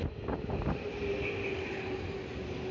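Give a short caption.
A JR Central 211 series electric train, eight cars long, arriving and braking to a stop. It rolls in louder and louder.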